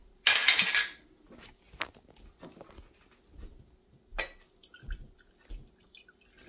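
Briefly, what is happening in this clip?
Glass jars handled while straining an alcohol mushroom tincture through cheesecloth.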